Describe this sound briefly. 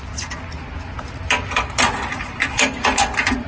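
Clicks, clanks and knocks of gear being handled and a metal range cart being folded down, a scattered run of separate sharp strokes, a few much louder than the rest.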